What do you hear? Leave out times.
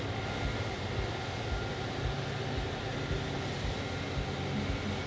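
Airbus Beluga XL taxiing, its Rolls-Royce Trent 700 turbofans running with a steady whine over a constant rumble.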